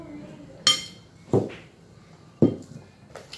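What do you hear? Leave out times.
A spoon and crockery clinking at a meal table.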